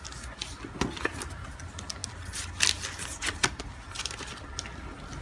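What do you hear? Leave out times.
Rustling and crinkling of a clear plastic sleeve and packed items being handled and set down.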